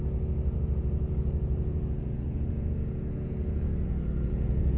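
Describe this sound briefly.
Tugboat's diesel engine running steadily with a low, even drone and rumble.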